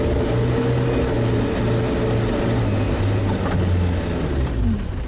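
All-terrain vehicle's engine running steadily, with its pitch dropping a little near the end.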